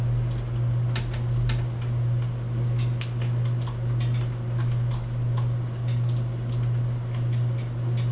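Irregular light clicks of a computer mouse as a CAD model is turned on screen, over a steady low hum that swells and fades about once a second.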